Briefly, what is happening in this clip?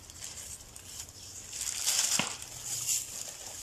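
Black plastic bin bag rustling and crinkling as it is carried and handled, in short rustles.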